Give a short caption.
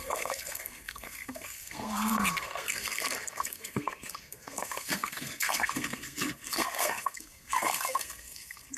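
River water splashing and sloshing as a hooked fish thrashes at the surface and is handled in knee-deep water.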